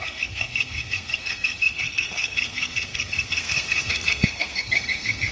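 Rapid, evenly pulsing high-pitched chirping from calling animals, about five pulses a second. A few low sloshes of water come near the end.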